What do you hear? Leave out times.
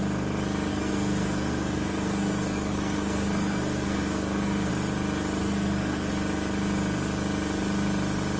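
Air compressor running steadily with an even pulsing hum, under the hiss of a paint spray gun spraying.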